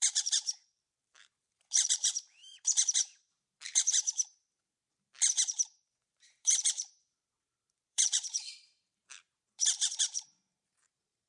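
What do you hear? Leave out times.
Green-cheeked conure chicks begging to be fed.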